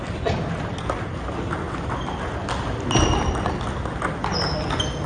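Table tennis ball knocking off the bats and table in a rally, a string of sharp, irregular clicks with the loudest about three seconds in, plus a few short high squeaks.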